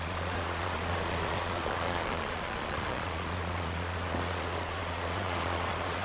Polska - Intrusion
Waves at Stogi beach, disturbed by the constant hum of the nearby cargo terminal